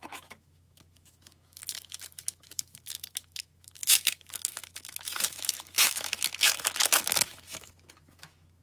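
Foil wrapper of a hockey card pack being torn open and crinkled by hand, a dense crackle starting about one and a half seconds in and stopping near the end.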